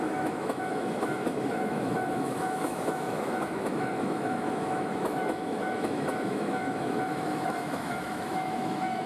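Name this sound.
level crossing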